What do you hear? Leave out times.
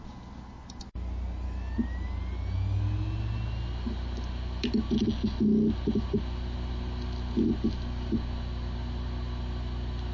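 Recording of a hard drive spinning up with a rising whine.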